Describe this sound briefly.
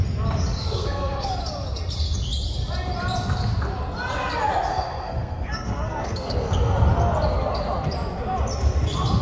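Basketball dribbled and bouncing on a hardwood gym floor during live play, with players and spectators calling out in a large gym.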